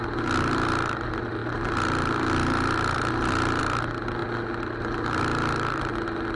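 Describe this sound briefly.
Motorcycle engine running at a steady road speed under a rush of wind and road noise.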